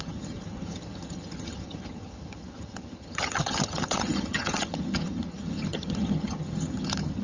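Handling noise as a caught climbing perch is held and unhooked in cloth-gloved hands: faint rustles and clicks, then a short burst of loud scratchy rustling and sharp clicks about three and a half to four and a half seconds in.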